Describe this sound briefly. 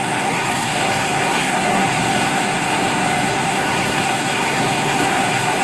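Engine of a Wood-Mizer LT40 portable sawmill idling steadily while the blade is not cutting.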